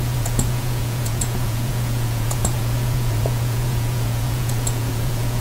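Computer mouse button clicking slowly, single clicks about a second apart, as points are placed one by one along a cut path. A steady low hum runs underneath.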